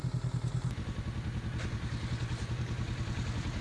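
Small boat's diesel engine running steadily with a fast, even thumping pulse; its note shifts slightly about a second in.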